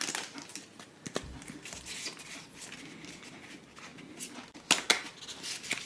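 Pokémon trading cards handled in the hands, faint: soft sliding of the cards as a freshly opened booster pack is fanned out and gathered, with a few light clicks, two of them close together near the end.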